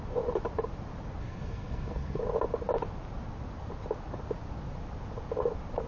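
Short bursts of knocks and rattles as a grey squirrel handles and tugs at closed aluminium Longworth traps, trying to dismantle them. The bursts come about four times, and the loudest is about two and a half seconds in.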